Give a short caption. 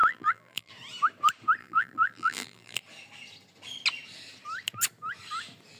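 Cockatiel giving four quick runs of short, rising whistled chirps, about five notes to a run, with a few sharp clicks in between.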